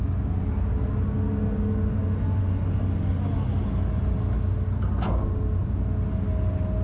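Hydraulic excavator's diesel engine running steadily under load in the cab while the machine digs and swings, with a hydraulic whine over it. There is a single sharp knock about five and a half seconds in.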